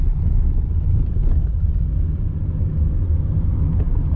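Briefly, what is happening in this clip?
Car cabin noise while driving: a steady low engine and tyre rumble heard from inside the car.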